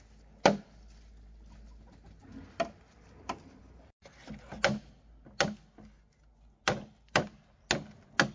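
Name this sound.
chopping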